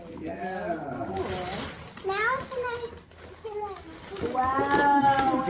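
Excited, high-pitched voices of young children, with no clear words, ending in one long rising-and-falling cry about four and a half seconds in.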